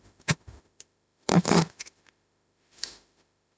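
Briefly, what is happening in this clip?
Handling noise of an airsoft gun and its plastic flashlight foregrip held in the hand.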